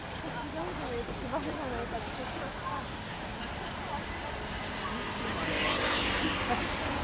Sanjo Ohashi - Sanjo Ohashi - No Ceremony
When I pressed stop on my recorder for the last time nothing special happened. I’m not sure what I was expecting to happen, but I felt like I had just finished something significant and there was no one to congratulate or celebrate with me; All the passers-by carried on as normal and pay no attention to me, and I still had to find a place to sleep that night. This reminded me of why I decided to walk and record the Tōkaidō in the first place: over the years this historic road is disappearing in chunks, and when these chunks vanish they do so suddenly and without any ceremony – just paved over as if what was being covered never meant anything at all.